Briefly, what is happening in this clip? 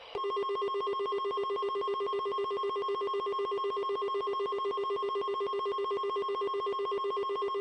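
AlertWorks EAR-10 NOAA weather radio receiver going off for the Required Weekly Test. A brief screech of data header opens it.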